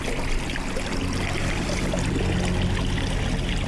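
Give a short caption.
Electric trolling motor running at maximum thrust with a steady low hum, water rushing and churning past the kayak hull. The motor is mounted off to one side and pushes at an angle, which the owner says causes a lot of cavitation.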